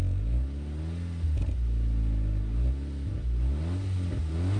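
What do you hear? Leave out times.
Cold start of a VW Golf MK5 GTI's 2.0-litre turbocharged four-cylinder, heard at the tailpipes of its R32-style centre twin exhaust.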